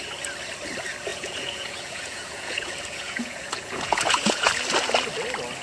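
Water lapping against a fishing boat's hull, a steady washing sound, with a few sharper irregular sounds between about four and five and a half seconds in.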